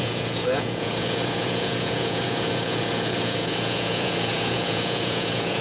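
Steady low hum and hiss, with a brief snatch of a voice about half a second in.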